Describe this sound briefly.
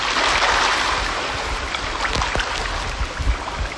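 Ambience of a large public aquarium gallery.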